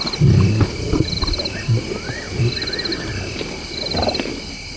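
Lions at a carcass at night making low growls and feeding noises, the strongest growl about half a second in, over night insects chirping in short high trills about every second and a half.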